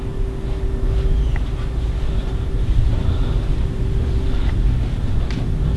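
Low, uneven rumble of a handheld camcorder being carried while walking through an empty carpeted house, with a few faint clicks and a steady faint hum underneath.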